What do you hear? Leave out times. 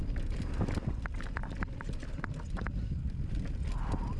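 Mountain bike riding down a rough trail. Wind on the microphone and the tyres on dirt and rock make a steady rumble, and the chain and frame clatter with dense, irregular knocks over the bumps.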